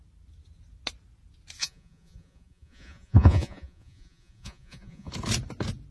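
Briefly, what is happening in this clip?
Scattered clicks, taps and rustles of handling inside a parked Mercedes-Benz's cabin.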